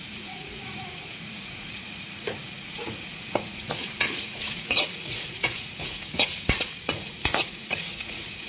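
Sliced onions sizzling in hot oil in a pan. From about two and a half seconds in, a steel spatula stirs them, with repeated scrapes and clicks against the pan.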